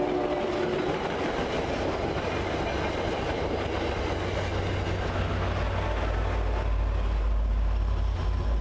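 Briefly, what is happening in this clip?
A train's multi-tone air horn sounds two blasts.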